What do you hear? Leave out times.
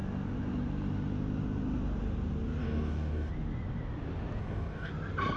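Motorcycle engine running steadily at city speed, heard from a helmet camera with road and wind noise.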